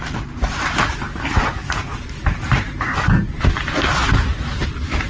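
Crinkling and rustling of a kraft-paper padded mailer as a booklet is slid out of it, with scattered light taps and one louder knock about three seconds in.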